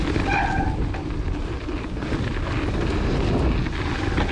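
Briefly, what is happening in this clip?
Mountain bike speeding down a wet dirt forest trail: steady wind rush on the camera microphone over the rumble of the tyres on the dirt.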